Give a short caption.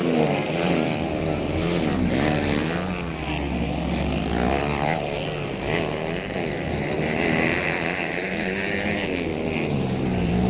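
Motocross dirt bikes racing, their engines revving up and down in pitch, several overlapping at once.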